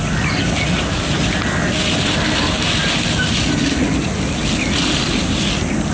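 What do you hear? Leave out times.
Thin plastic bag crinkling in a few short bursts as it is handled, over a steady low rumble of wind on the microphone.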